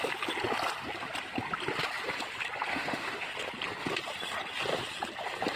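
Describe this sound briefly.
Muddy water sloshing and splashing as a pair of water buffalo wade through a flooded paddy field, dragging a wooden plough and plank leveller through the mud.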